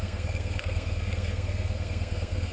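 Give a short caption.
Motorcycle engine idling steadily, a low even pulse with no change in speed.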